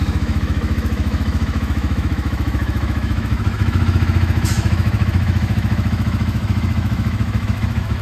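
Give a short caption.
Bajaj Pulsar NS200's single-cylinder engine starting on the button and settling straight into a steady idle.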